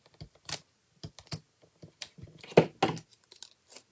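Small clicks, taps and paper rustles of hand crafting work: handling a paper die-cut, scissors and dimensional foam adhesive squares on a table, with the loudest click about three seconds in.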